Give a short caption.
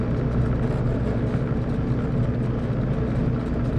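ATV engine running steadily while riding, its pitch held nearly even.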